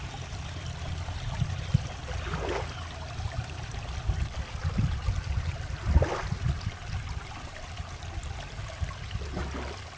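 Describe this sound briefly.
River water trickling and splashing as small fish are rinsed and cleaned by hand in the shallows.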